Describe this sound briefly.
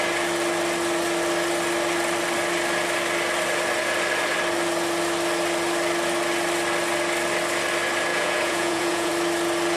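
Small electric flat-die pellet mill running under load as feed is poured into its hopper: a steady motor-and-die hum.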